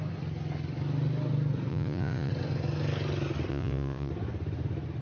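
A motor vehicle engine running steadily close by. It grows louder about half a second in and eases off a little near the end.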